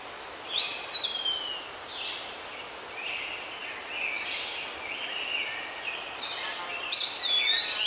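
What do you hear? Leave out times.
Birds chirping and singing, a run of quick rising and falling calls over a steady hiss.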